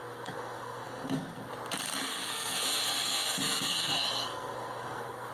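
Cordless electric screwdriver working a bolt of a starter motor: two sharp clicks about a second apart, then the tool runs for about two and a half seconds, getting louder before it stops.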